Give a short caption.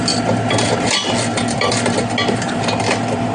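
A long-handled ratchet clicks in irregular bursts as it works a rust-stuck frame bolt back and forth, over a steady low hum.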